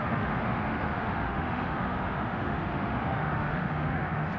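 Steady vehicle noise: a constant rushing hiss over a low rumble.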